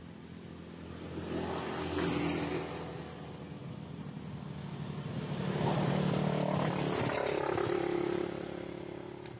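Engine of a passing vehicle, rising and fading twice: a faint swell about two seconds in, then a louder, longer one that builds, peaks past the middle and dies away.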